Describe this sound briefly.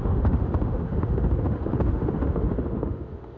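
Hunter Original 52-inch ceiling fan running with four blades, its airflow buffeting the microphone as a loud, rough rumble.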